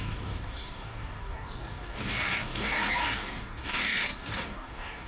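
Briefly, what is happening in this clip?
Scattered short scrapes and knocks of hand work on a brick porch opening, around the new lintel and mortar joints.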